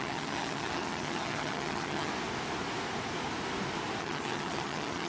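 Niagara Falls: a steady, dense rush of falling water.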